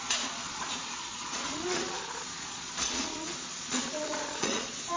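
Food sizzling in a pan on the stove: a steady frying hiss, with a few sharp clicks of cutlery against dishes.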